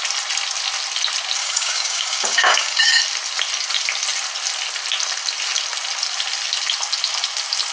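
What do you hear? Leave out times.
Onions, tomatoes and peppers sizzling in hot oil in a Dutch pot, a steady hiss with fine crackles.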